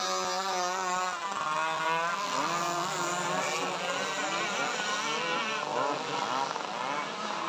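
Several RC racing powerboats with modified two-stroke chainsaw engines screaming at full throttle together. It is a dense, steady engine whine whose several pitches waver up and down as the boats swing past.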